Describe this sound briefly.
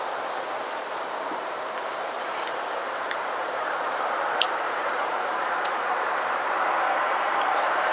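Steady hiss of distant road traffic.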